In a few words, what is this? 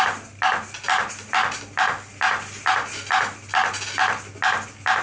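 ping pong ball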